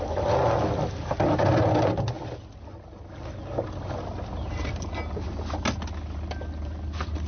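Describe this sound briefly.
Small Suzuki outboard motor running at a steady low speed, with water churning in its wake.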